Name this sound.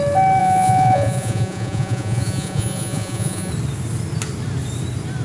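siren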